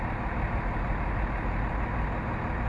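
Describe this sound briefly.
Large truck engine idling steadily, a constant engine noise with a faint steady hum.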